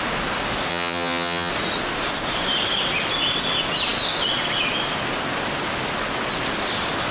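Steady outdoor noise with birds chirping over it: a run of short chirps from about a half to four and a half seconds in, then a few fainter ones.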